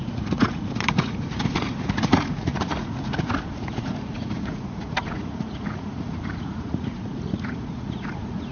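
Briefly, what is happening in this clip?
Hoofbeats of a ridden horse on a sand-and-dirt arena as it moves through trot and canter.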